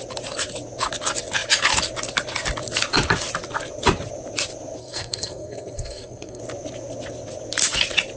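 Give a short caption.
Slime being squeezed and worked in plastic piping bags.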